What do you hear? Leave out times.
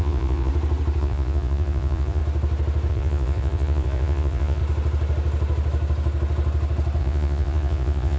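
Portable rice milling machine running steadily, its engine giving a loud, even low drone.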